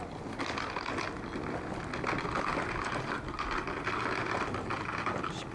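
Small plastic wheels of a toddler's ride-on toy rattling and clicking unevenly as it rolls over rough, cracked asphalt.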